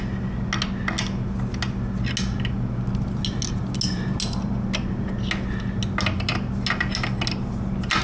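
Irregular light metallic clicks and taps of wrenches working the chain adjuster bolt and lock nut at a motorcycle's rear axle, with a steady low hum underneath.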